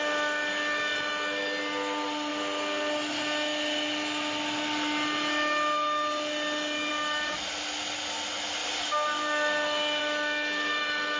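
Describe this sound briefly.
CNC router spindle running with a steady whine as its bit carves a wooden bed panel.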